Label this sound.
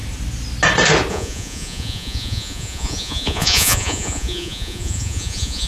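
engine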